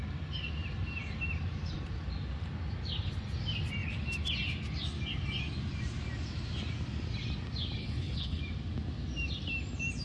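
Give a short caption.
Several small birds chirping and calling in short high notes throughout, over a steady low background rumble.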